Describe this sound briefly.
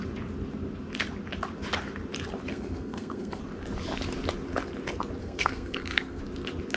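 A greyhound chewing and crunching a crispy-edged treat of baked bacon, cream cheese and white bread, with many irregular crunchy clicks throughout. A low steady hum runs underneath.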